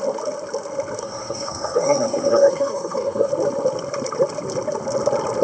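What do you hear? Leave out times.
Underwater sound of scuba breathing: exhaled air bubbling and gurgling out of a regulator, swelling and easing with each breath.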